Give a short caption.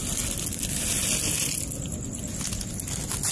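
Close-up rustling and scraping, as a calico cat's fur and paws brush against the phone's microphone, with a few sharp clicks. A steady faint high-pitched hum runs underneath.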